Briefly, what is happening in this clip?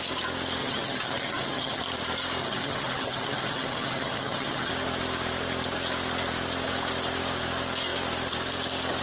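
Water jets spraying hard into a high banker's hopper from angled slices cut in its spray plumbing, over the steady hum of the small engine-driven water pump feeding it. Occasional short clicks of gravel land in the hopper.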